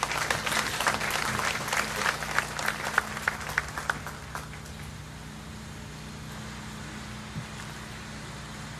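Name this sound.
applause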